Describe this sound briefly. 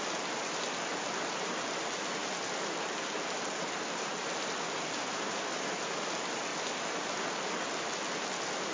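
Steady rain falling, an even hiss that holds level throughout, with no thunder.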